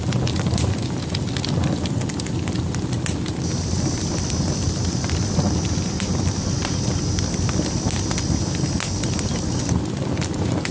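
Burning brush crackling: scattered sharp pops and snaps over a low rumble. A steady high-pitched buzz comes in about three and a half seconds in and stops about nine and a half seconds in.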